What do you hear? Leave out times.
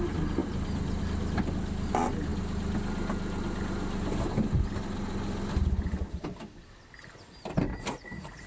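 Yanmar EG225 tractor's diesel engine running steadily.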